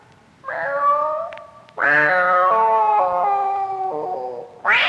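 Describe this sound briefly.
Cats caterwauling: a string of long, wavering yowls one after another with short gaps between.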